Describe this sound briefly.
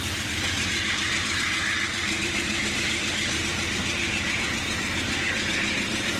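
Amtrak P42DC diesel locomotive pulling a passenger train past under power, its engine a loud steady drone.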